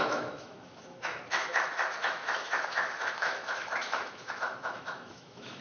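Hands clapping in a quick, even run of claps, about five a second, starting a little over a second in and lasting about four seconds. A brief loud noise comes just before, at the very start.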